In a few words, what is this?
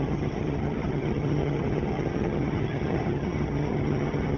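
jet aircraft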